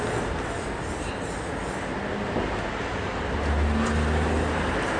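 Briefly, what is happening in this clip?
Road traffic going by, with the sound of passing cars rising and falling in slow swells.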